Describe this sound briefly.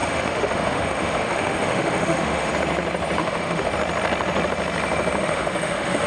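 PZL-Świdnik Mi-2 helicopter in flight, its rotor and twin turboshaft engines running steadily with a constant high whine over the rotor noise.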